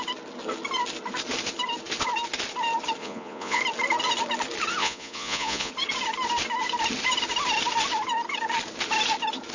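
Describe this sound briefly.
Plastic shopping bag crackling as things are pulled out of it, under an animal's high, wavering whine that goes on through most of it.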